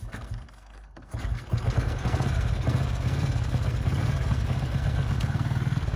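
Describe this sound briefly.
1937 Rudge Ulster 500cc four-valve, twin-port single-cylinder engine being started with its carburettor tickled and the half-compression lever out.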